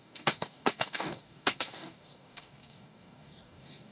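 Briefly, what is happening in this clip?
Hands working potting mix in a plastic flower pot.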